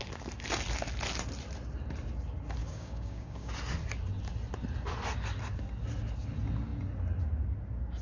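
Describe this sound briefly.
Cardboard product box being slit open with a hobby knife and its inner tray slid out.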